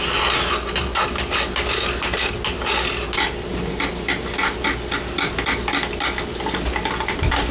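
Wooden craft sticks stirring and scraping inside plastic pitchers of cold-process soap batter, mixing in mica colourant: a run of quick, irregular clicks and scrapes.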